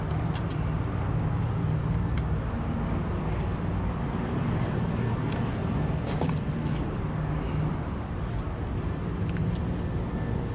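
Steady low hum of rooftop HVAC equipment running, with a few light clicks and taps as the control panel and its packaging are handled.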